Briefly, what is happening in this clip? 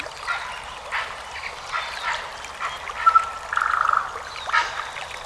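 Tui singing: a varied run of short whistled notes, clicks and buzzy, wheezy phrases.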